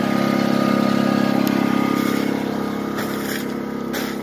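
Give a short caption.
An engine running at a steady speed with an even drone.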